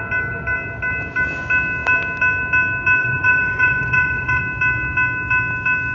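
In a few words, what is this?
crossing bell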